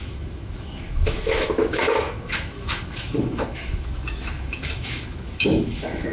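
Metal clinks and taps of hand tools and bolts being handled at a car's front wheel hub and brake rotor, in irregular short bursts, with a cluster about a second in and more around five and a half seconds in.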